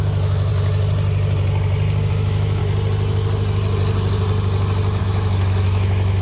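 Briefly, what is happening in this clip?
Komatsu D20 small crawler bulldozer's diesel engine running steadily as it pushes and spreads a load of dirt.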